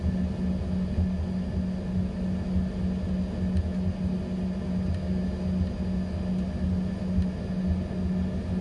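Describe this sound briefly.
Inside the cabin of an Embraer E145 with its rear-mounted Rolls-Royce AE 3007 turbofans running at low power before takeoff: a steady drone with a constant low tone over a low, slightly uneven rumble.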